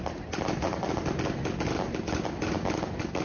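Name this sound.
firecrackers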